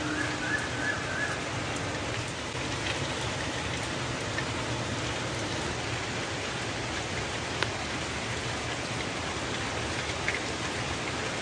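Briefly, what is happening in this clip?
Heavy rain falling steadily on concrete and leaves, with scattered sharper drops standing out from the hiss.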